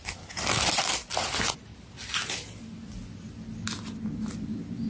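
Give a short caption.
Thin plastic candy-kit packets crinkling and crackling as they are handled and emptied.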